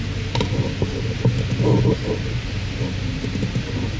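A steady low electrical hum through the hall's microphone and sound system, with a few dull thumps in the first half.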